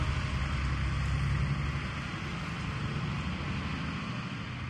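Heavy-haul truck's diesel engine running as it tows a multi-axle low-loader away, a low, steady sound that grows gradually fainter.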